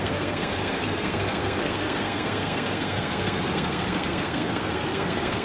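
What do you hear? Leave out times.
Q326 tumble-belt shot blasting machine running: a steady, dense mechanical noise with a faint even tone in it.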